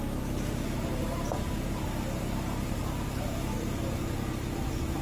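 Steady low mechanical hum, with one sharp click about one and a half seconds in.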